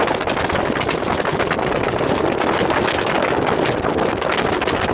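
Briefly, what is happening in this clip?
Off-road vehicle driving at speed over a rough dirt track: a steady rush of engine and tyre noise with constant rattling and jolts, and wind buffeting the microphone.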